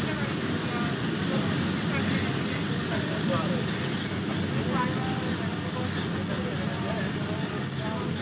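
Passenger train running steadily along the track: an unbroken low rumble of wheels and carriage, with a faint steady high whine above it.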